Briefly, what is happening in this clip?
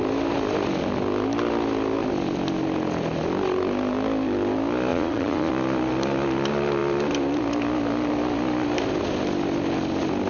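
Racing quad's engine heard from on board at speed, its revs rising and falling again and again as the rider works the throttle over rough desert track. A few sharp clicks are heard along the way.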